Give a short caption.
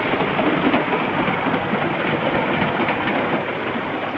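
Steady rumbling rattle of a moving passenger train, an even, continuous noise with no distinct beats.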